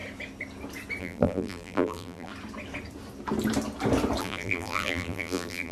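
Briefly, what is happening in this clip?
Ducklings splashing and paddling in bathwater, with short high peeps scattered throughout and a few sharper splashes.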